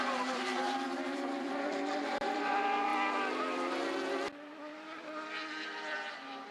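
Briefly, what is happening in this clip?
Several superbike racing engines revving hard, their pitch rising and falling as the bikes shift through a corner.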